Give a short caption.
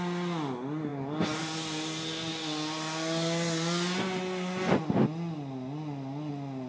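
Two-stroke chainsaw running high up in a tree, its engine pitch sagging and recovering as it cuts into the trunk.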